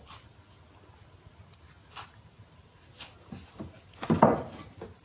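A calf's hooves shuffling and knocking on loose wooden planks and straw, with one louder scuffing thump about four seconds in, over an insect's steady high trill.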